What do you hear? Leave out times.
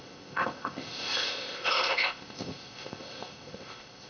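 Small Playmobil plastic parts handled and set down on a tabletop.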